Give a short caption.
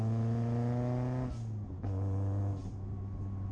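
Supercharged 1.6-litre Mazda MX-5 Miata four-cylinder, with an Eaton M45 blower, heard from inside the open-top cockpit while driven hard. The revs climb steeply several times and drop sharply after each climb.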